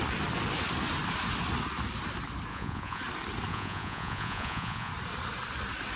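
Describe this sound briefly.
Small waves breaking and washing up the sand at the shoreline.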